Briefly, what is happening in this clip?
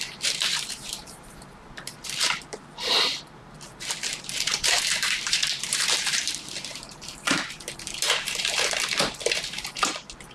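Stacks of baseball cards being handled and thumbed through: a run of quick card-stock slides, flicks and rustles as cards are pushed past one another.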